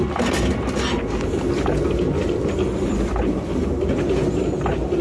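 Casters of a heavily loaded speaker cart rolling and rattling across the doorway threshold and hallway floor, with one sharp loud knock about half a second in.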